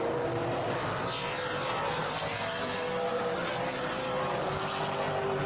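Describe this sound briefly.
A field of super late model stock cars' V8 engines running at racing speed, several engine notes overlapping and rising and falling in pitch as the cars lap.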